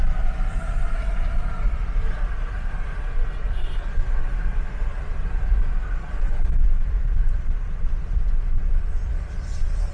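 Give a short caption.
Steady low rumble of a car driving on a city road, engine and tyre noise.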